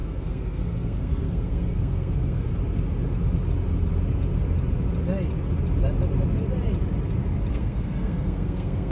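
Car cabin noise while driving at road speed: a steady low rumble of tyres and engine heard from inside the car.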